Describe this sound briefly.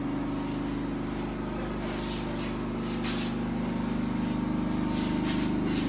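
A steady machine hum runs throughout.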